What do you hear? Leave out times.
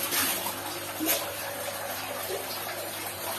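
Steady trickle of running water into the fish tubs.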